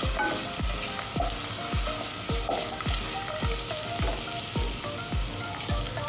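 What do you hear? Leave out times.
Boiled chicken pieces dropped into hot oil with garlic powder, sizzling in a nonstick pot.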